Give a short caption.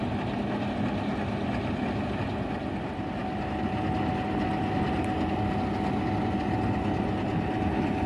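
New Holland CS6050 combine harvester working in wheat: engine and threshing machinery running steadily under load, growing louder as it approaches.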